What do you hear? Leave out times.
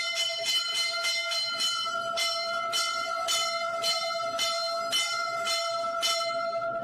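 Temple bells ringing rapidly during aarti.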